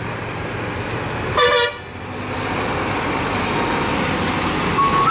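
Volvo multi-axle coach's diesel engine running as it pulls slowly past, close by, louder after the first two seconds. A short, loud horn blast comes about one and a half seconds in.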